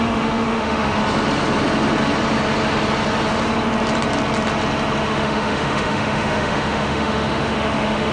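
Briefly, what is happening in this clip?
Steady engine drone of the vehicle driving the hydraulic crane that works a Gierkink GMT 050 tree-shear grab, held at one speed throughout.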